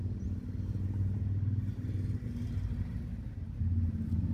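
An engine running steadily with a low hum, a little louder near the end.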